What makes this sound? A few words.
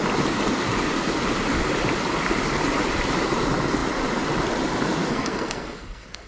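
stream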